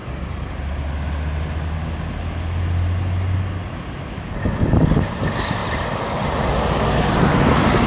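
Diesel tractor-trailer moving slowly past: a low steady engine hum at first, then engine and tyre noise that grows louder as the truck comes close. A brief thump about four and a half seconds in is the loudest moment.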